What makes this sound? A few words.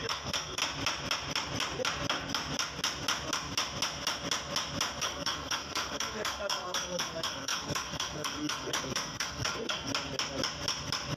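power hammer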